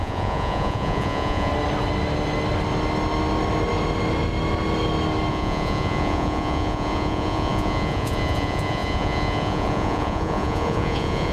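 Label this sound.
rally car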